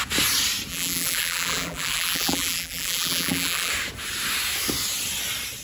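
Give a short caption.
Abrasive Bar Keepers Friend cleanser powder being scrubbed by hand across a quartz worktop, scouring out a stain.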